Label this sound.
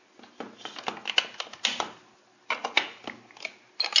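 plastic bricks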